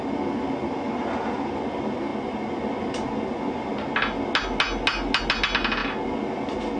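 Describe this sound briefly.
Hand hammer forging red-hot spring steel on an anvil for a knife blade, over the steady roar of the gas forge.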